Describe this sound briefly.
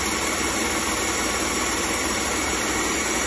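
Wagner Control Pro 250M airless paint sprayer's pump running steadily, pushing water through the system to flush it clean.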